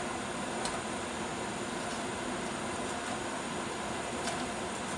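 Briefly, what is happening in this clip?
A spoon scraping and rubbing against a wire-mesh sieve, pressing curdled milk through it into a pot.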